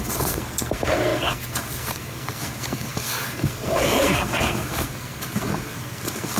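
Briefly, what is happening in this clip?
Cardboard shipping box being opened and handled: scattered taps, scrapes and rustles of cardboard.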